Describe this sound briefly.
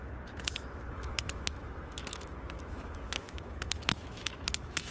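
Wood fire crackling.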